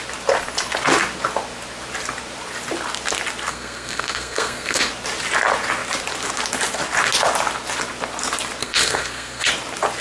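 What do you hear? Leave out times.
Hands squeezing, folding and stretching glossy slime, giving irregular wet clicks and pops as air pockets squish and burst.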